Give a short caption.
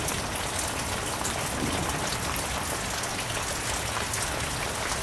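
Heavy rain falling steadily: an even, unbroken hiss with scattered sharper hits of individual drops.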